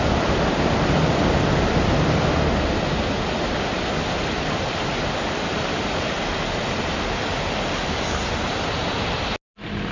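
Steady rush of river water flowing down a stone-walled channel, cutting off abruptly about nine seconds in.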